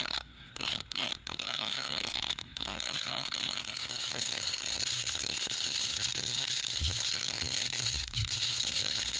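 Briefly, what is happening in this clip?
MIG welding arc with .035 wire in short-circuit transfer: a steady crackling hiss that keeps breaking off briefly over the first two-thirds.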